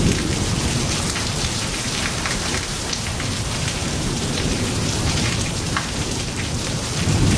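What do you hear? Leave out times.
Heavy rain falling on pavement, a steady hiss.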